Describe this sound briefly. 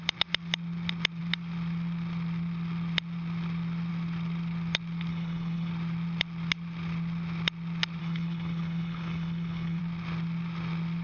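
Suzuki Hayabusa inline-four engine running steadily at cruising speed, heard from on the bike.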